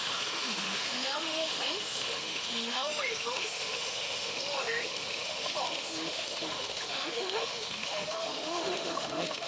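Water draining out of a stainless-steel sink basin through its plug hole: a steady rush of running water.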